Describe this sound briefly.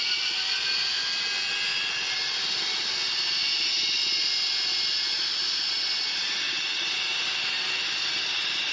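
A shop vac runs steadily.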